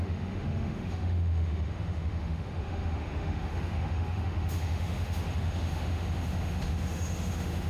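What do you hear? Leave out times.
Mercedes-Benz O530 Citaro city bus heard from inside the cabin: its diesel engine and drivetrain give a deep, loud rumble while driving.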